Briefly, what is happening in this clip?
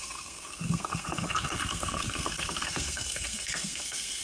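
Carbonated passion-fruit soft drink poured from an aluminium can into a glass tumbler.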